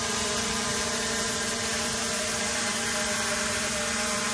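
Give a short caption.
DJI Mavic Air 2S quadcopter hovering close by, its propellers making a steady buzzing whine that holds one pitch.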